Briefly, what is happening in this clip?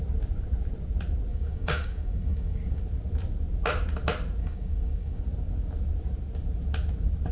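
Wood fire burning in a home fireplace: scattered crackles over a low steady rumble.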